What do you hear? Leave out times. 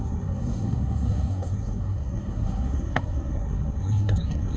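Insects droning steadily on one high note over a low background rumble.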